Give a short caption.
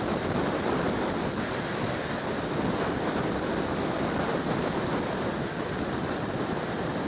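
Steady rush of tyre and wind noise from a car driving along at road speed, with a faint high steady tone above it.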